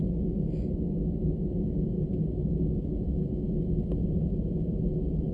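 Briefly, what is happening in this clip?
Cabin noise of an Airbus A321 taxiing: the CFM56 turbofans at taxi power give a steady low drone with a hum at a few fixed pitches.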